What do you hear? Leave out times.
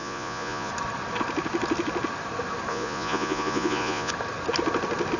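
Underwater sound picked up through a camera.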